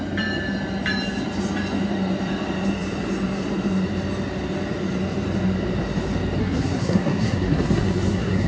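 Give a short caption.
Amtrak California passenger train rolling past, led by a cab car: wheel and rail noise and the rush of the passing bilevel cars, growing steadily louder as it comes close, over a steady low hum from the diesel locomotive pushing at the rear.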